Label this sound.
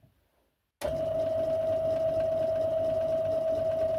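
lathe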